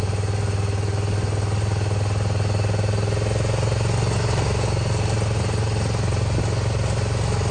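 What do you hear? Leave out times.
A vehicle engine running at a steady speed, a loud even low hum with no change in pitch.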